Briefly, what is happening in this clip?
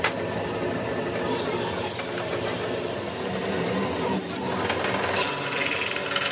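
A tool-post-mounted flap-disc grinder is grinding down the built-up weld on a pinion gear's teeth while the lathe runs, giving a steady motor hum.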